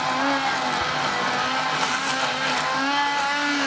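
Electric hand blender switching on abruptly and running loud and steady in a bowl of wholewheat flour and milk batter, its motor whine wavering slightly in pitch as the blade works through the mixture.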